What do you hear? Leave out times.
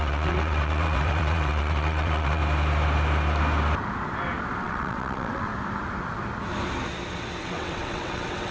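Steady, loud low hum of an idling vehicle engine.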